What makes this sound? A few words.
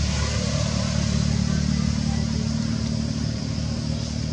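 engine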